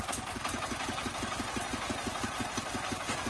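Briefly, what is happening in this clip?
Công nông truck's single-cylinder diesel engine running steadily at idle, with an even, rapid chugging beat.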